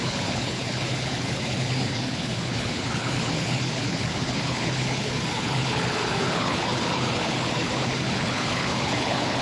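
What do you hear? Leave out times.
Steady mechanical drone and hiss of supermarket machinery: refrigerated display cases and air handling, with a low hum, and a Tennant robotic floor scrubber running as it moves off down the aisle.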